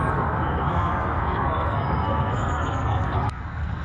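Small birds chirping over a steady outdoor rushing noise with a deep rumble beneath it. The rushing drops away suddenly about three and a half seconds in.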